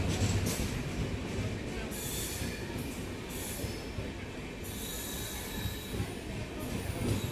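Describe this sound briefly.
LHB passenger coaches of an arriving express rolling past at a platform: a steady rumble of wheels on rail with high squeals from the wheels.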